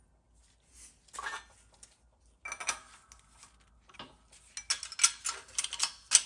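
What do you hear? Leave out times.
Metal clicks and clinks from a bushing driver, a transmission gear and a shop press as a bushing is pressed into the gear.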